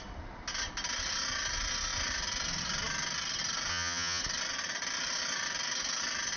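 Winch hauling up the steel lid of a steam distillation bin: a steady mechanical whirr that stops briefly about half a second in, then runs on evenly and stops near the end.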